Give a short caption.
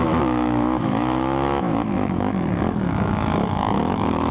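Yamaha YFZ450R quad's single-cylinder four-stroke engine, bored out to 478 cc with a DASA aftermarket exhaust, revving hard under load. Its pitch climbs and drops over and over as the rider works the throttle and gears.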